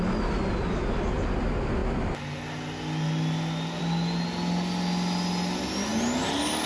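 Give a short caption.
Duramax diesel drag-race truck running at full throttle down the strip: a loud engine note with a turbo whine that climbs to a high whistle and holds, the engine note dipping briefly a few times.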